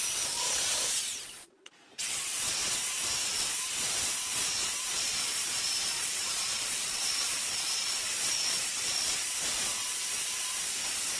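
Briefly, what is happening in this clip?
An electric power tool running steadily with a hiss and a high whine.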